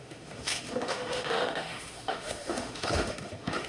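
Light clattering and knocking as a small radio-controlled truck is picked up and handled, with a louder dull knock about three seconds in.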